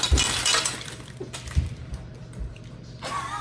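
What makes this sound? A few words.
plastic bag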